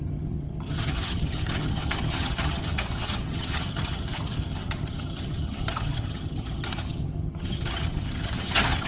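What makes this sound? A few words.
cat toy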